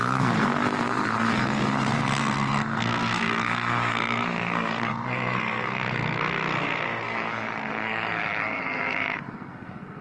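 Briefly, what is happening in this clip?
Sport quad engines revving hard as ATVs climb a steep sand dune, the pitch rising and falling with the throttle.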